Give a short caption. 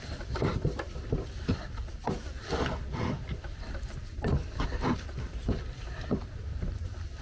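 Scattered sharp knocks and taps, irregular and about a dozen in all, over a steady low hum.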